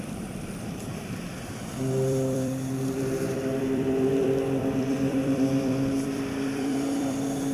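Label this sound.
ship horn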